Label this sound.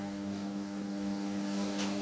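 mains hum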